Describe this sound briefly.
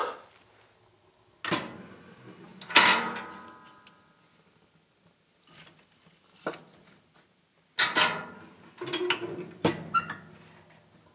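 Knocks and clunks of firewood being loaded into a small wood stove, with its metal door clanking.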